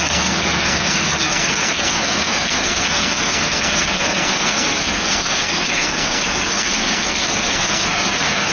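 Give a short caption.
Heavy rain falling steadily, an even, unbroken hiss.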